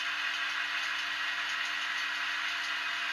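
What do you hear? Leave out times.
Zimo 645 sound decoder in a Heljan OO gauge Class 28 Co-Bo model locomotive playing its Crossley two-stroke diesel engine sound, running steadily through the model's small speaker: a constant hum under an even whirr.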